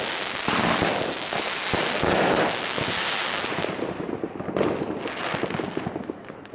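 Funke Snowblind 25-shot 20 mm firework cake firing its final shots: dense, rapid bangs and crackle for the first half, then thinning out into scattered, fading cracks, with one last sharp pop near the end.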